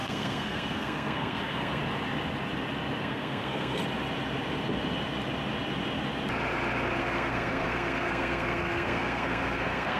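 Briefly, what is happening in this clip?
A mobile crane's diesel engine running steadily under a lift.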